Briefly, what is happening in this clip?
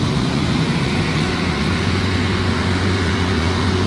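A steady low mechanical hum, like a motor running, throughout.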